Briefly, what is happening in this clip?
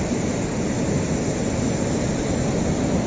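Steady wind and water noise off choppy open water: an even, low hiss with no bird calls standing out.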